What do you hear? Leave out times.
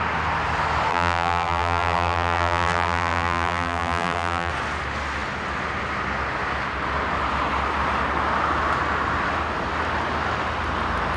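Boeing 787-9's Rolls-Royce Trent 1000 turbofans at take-off thrust: a steady jet roar as the airliner rolls, lifts off and climbs away.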